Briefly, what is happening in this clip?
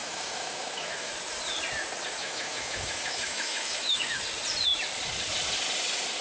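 Outdoor ambience.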